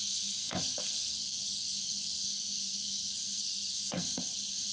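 Two shots from a traditional wooden bow, about three and a half seconds apart: each a sharp snap of the string on release, followed about a third of a second later by a softer thud of the arrow striking a foam 3D target.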